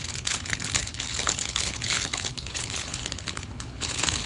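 Thin clear plastic jewelry bag crinkling as a beaded necklace is worked out of it, a dense crackle that eases briefly near the end.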